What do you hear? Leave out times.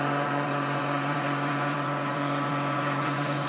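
Cessna floatplane's propeller engine held at full takeoff power, a steady drone, as the overloaded plane runs on its floats along the water without lifting off.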